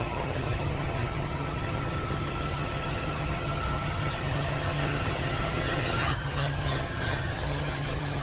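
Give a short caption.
Heavy truck engine idling steadily, a low even rumble.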